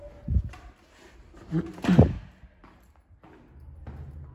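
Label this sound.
wind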